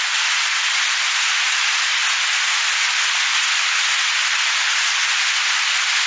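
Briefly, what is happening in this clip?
River rapids rushing over rocks: a steady, hissing wash of whitewater that neither rises nor falls.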